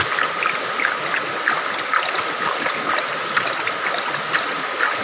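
Water sloshing and splashing over a wooden gold pan (dulang) as it is worked in shallow river water, with irregular small splashes over the steady rush of the stream. This is the washing stage of hand gold panning, leaving the black sand on the pan.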